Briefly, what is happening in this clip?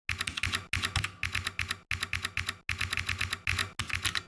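Typing on a computer keyboard: a fast, continuous run of key clicks with a few short pauses.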